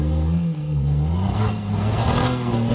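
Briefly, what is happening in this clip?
A car engine on a race circuit.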